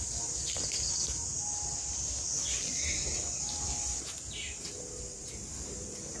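Insects chirring steadily in a high-pitched band, with a few short faint bird chirps and scattered light clicks, the loudest about half a second in.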